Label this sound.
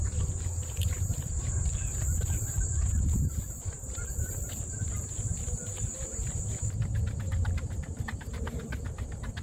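insects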